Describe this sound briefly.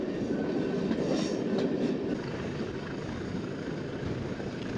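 A passenger train hauled by Class 20 diesel locomotives running along the line.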